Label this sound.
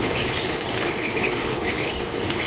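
arc welder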